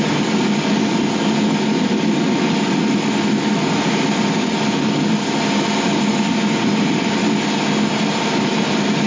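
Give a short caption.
Industrial waste-burning furnace in operation: a steady rushing noise of fire and blowers, with a few steady humming tones over it.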